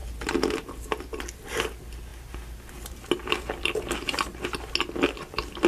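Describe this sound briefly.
Close-miked mouth sounds of eating chocolate-coated ice cream bars: crisp crunching and crackling of the coating with wet chewing in between.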